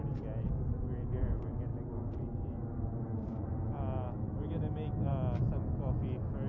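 A steady low rumble, with brief indistinct talking around the middle.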